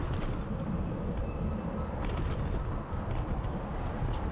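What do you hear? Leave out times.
Wind noise on the microphone of a moving bicycle, over the hum of road traffic on the street alongside, with scattered sharp clicks as the bike rolls over bumps in the pavement.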